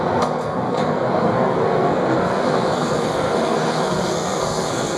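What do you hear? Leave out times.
Steady whirring shop machinery noise.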